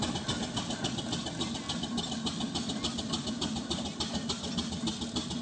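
Steam roller running along at a slow pace, its engine giving a fast, even beat with a steady low hum underneath.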